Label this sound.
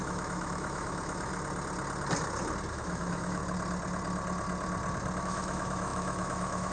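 diesel engine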